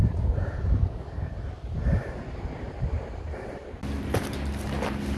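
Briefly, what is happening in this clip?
Footsteps crunching and scuffing on dry grass and loose rock as a hiker climbs a steep slope, irregular steps.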